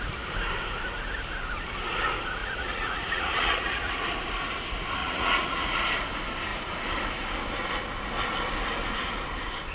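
Steady wind rumbling on the microphone over choppy water during a fish fight from a kayak, with a faint shifting hiss and whir in the middle range.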